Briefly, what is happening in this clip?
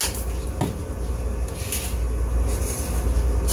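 A few light clicks and knocks of kitchen utensils.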